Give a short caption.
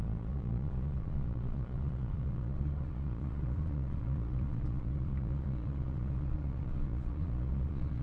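2008 Suzuki Swift Sport's 1.6-litre four-cylinder engine running under way, with steady low road and tyre rumble.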